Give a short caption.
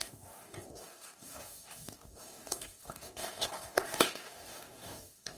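Black cardstock being folded and creased along its score lines with a bone folder: soft rustling and sliding of paper with scattered sharp scrapes.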